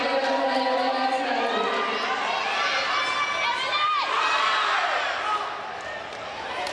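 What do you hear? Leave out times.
Spectators at a pencak silat match cheering and shouting as the fighters clash, many voices overlapping with high yells.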